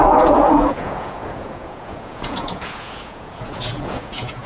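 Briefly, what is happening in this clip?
Computer keyboard typing.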